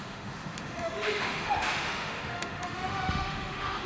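Ice hockey play heard from rinkside: a steady hiss of skates on ice with a few sharp clacks of sticks and puck, and distant shouts from players and spectators.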